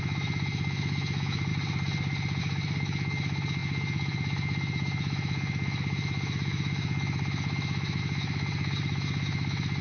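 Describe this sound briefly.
The 38 HP diesel engine of a tracked floor saw runs steadily under load while the saw blade cuts through wet concrete, with a steady high whine over the engine's low running.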